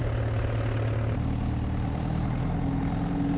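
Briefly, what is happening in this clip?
A grain-bin aeration fan started at its push-button switch, the motor and fan winding up in a rising whine.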